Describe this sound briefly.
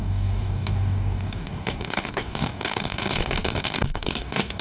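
A lit firecracker on the ice hissing as its fuse burns and throws sparks.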